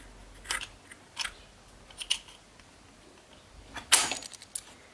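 Light clicks and knocks from the parts of a 1968 MGC heater fan motor handled during reassembly as its end cap is fitted back over the armature: three separate taps in the first couple of seconds, then a louder rattling clatter about four seconds in.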